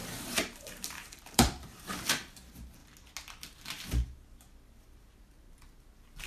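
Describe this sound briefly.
Box cutter slicing packing tape along a cardboard shipping carton.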